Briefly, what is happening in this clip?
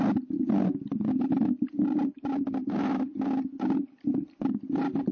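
A glass perfume bottle rubbed and tapped against a microphone grille close up: a dense, low scraping with many quick clicks.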